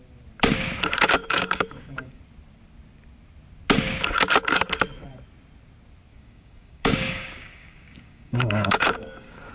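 Three .22 LR rifle shots about three seconds apart, each followed by a quick run of sharp clicks.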